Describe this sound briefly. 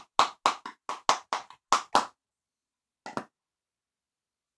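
A can of Copenhagen Wintergreen Long Cut dip being packed, snapped with a flick of the wrist.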